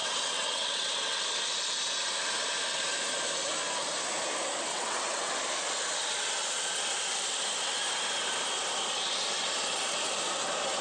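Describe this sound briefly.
Small hard wheels of homemade gravity carts rolling fast down an asphalt road.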